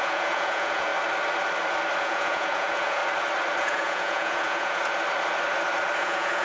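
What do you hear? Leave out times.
Metal lathe running steadily, its drive and gears giving a constant whine of several steady tones, while the cutting tool turns down a metal shaft.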